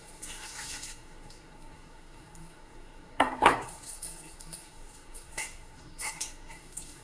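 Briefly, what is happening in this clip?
Washed, soaked poha (flattened rice) being strained in a stainless steel colander over a steel plate: water drains and drips through, with scattered clinks of steel on steel.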